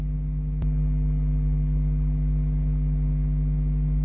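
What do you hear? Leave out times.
Steady low hum made of several fixed tones, with no owl calls.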